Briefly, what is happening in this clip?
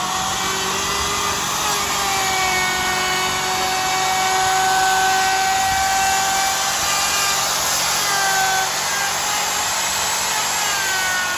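Handheld electric power tool cutting wood, its motor pitch sagging and recovering as it bites into the cut.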